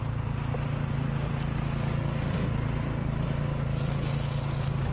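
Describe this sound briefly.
Troy-Bilt Storm 2410 two-stage snowblower running steadily under load, its Powermore single-cylinder engine humming at a constant pitch while the auger and impeller chew through and throw snow.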